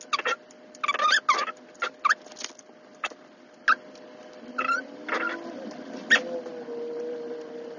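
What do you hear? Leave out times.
Small plastic parts of a photocard stand being handled and fitted together. There is an irregular run of sharp clicks and short high squeaks.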